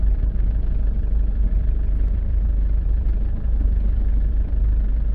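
Vehicle under way: a steady, loud low rumble of engine and road noise.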